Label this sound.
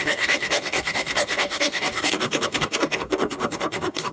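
paint scraper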